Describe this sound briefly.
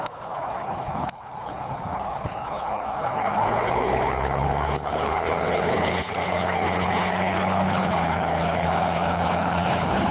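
Motor vehicle noise.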